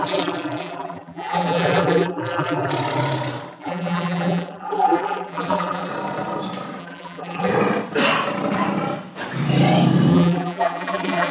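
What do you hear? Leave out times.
Tiger roaring and snarling, a run of loud rough roars one after another with short breaks between them.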